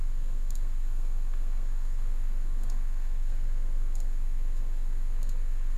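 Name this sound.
computer mouse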